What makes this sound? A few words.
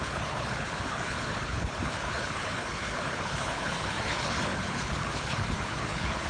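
road traffic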